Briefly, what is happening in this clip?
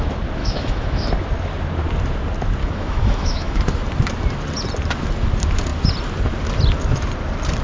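Footsteps walking on a paved path, a run of short, sharp steps, over a low rumble of wind on the microphone.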